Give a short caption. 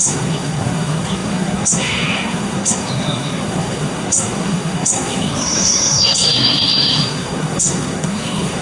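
Birdsong playing on a loop.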